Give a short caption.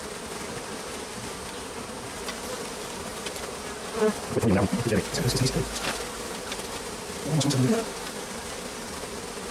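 A mass of honeybees buzzing steadily.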